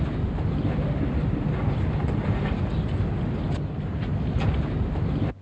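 Wind buffeting a camcorder microphone: a loud, rough rumble that starts and stops abruptly.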